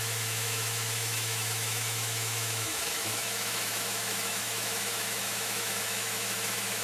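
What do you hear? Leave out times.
Tormach CNC milling machine running, its spindle and end mill cutting aluminum with a steady mechanical drone over a broad hiss.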